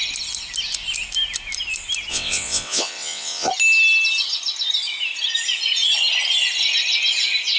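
Rapid countdown-timer ticking, about seven ticks a second, for about three seconds. It is followed by a single sharp click with a short tone a little over three seconds in, as the choice is revealed. A steady background of bird chirping runs underneath throughout.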